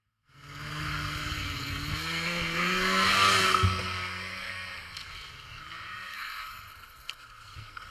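Snowmobile engine pulling under load, starting suddenly about half a second in, its pitch and loudness rising to a peak about three and a half seconds in and then easing off, over a steady hiss of the machine moving through snow.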